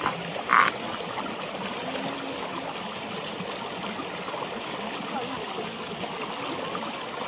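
Shallow river water running over stones, a steady even rush, with one short sharp sound about half a second in.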